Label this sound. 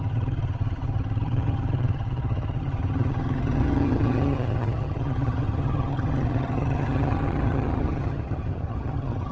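motorcycle engine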